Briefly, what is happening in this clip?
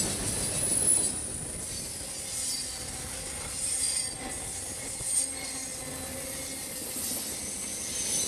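Freight cars rolling past at close range: a continuous rumble of steel wheels on rail, with short clacks and repeated high-pitched wheel squeals coming and going throughout. The squeal is typical of wheel flanges grinding against the rail on a curve.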